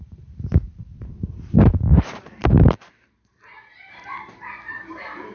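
Handling noise on a phone's built-in microphone: low muffled thumps and rustles, with two loud, short bursts about one and a half and two and a half seconds in.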